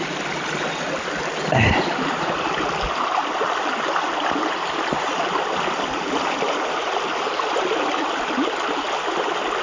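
Small shallow forest stream running steadily over snags and shallows, with one brief louder sound about two seconds in.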